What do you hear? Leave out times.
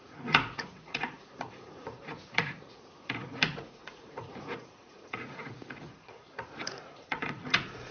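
A metal spanner clinking and clicking against the brass pipe fitting of an electric shower as the fitting is worked on, in irregular sharp taps throughout.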